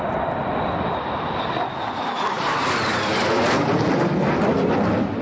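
F/A-18 fighter jet flying low overhead: a loud, steady jet roar that builds to its loudest about three and a half seconds in as the jet passes, with a high whine that drops in pitch as it goes by.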